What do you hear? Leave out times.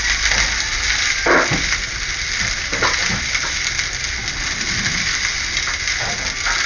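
Rice sizzling as it fries in a frying pan, with a slotted spatula scraping the pan and turning the rice at irregular intervals.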